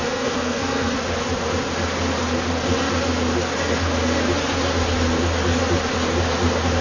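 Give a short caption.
Yellowjackets buzzing in a dense, steady drone.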